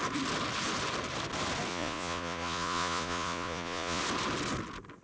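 Wind buffeting the camera's microphone: a loud, even rushing noise that starts suddenly and cuts off about four and a half seconds in.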